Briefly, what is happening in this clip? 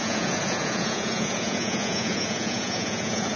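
Stone-crusher plant running: a steady mechanical noise from the crusher and its conveyor belts carrying gravel, with no breaks.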